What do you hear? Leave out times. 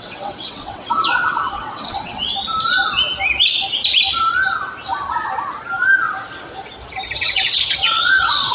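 Several birds chirping and singing together, with many short repeated phrases overlapping through the whole stretch, over a steady high-pitched hum.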